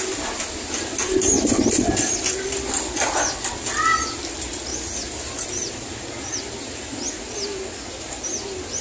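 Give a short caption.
Domestic pigeons cooing faintly and repeatedly, with small birds chirping high in the background.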